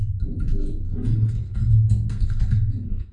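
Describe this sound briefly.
Typing on a computer keyboard.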